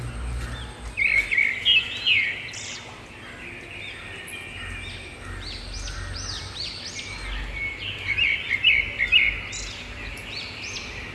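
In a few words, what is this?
bird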